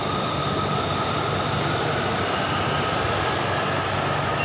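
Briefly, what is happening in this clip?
BTS Skytrain electric train running, heard from inside the carriage. A steady rumble of the running gear.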